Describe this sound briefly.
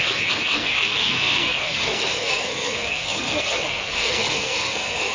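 Handheld angle grinder with a flap disc, running steadily as it sands rough pallet-wood planks.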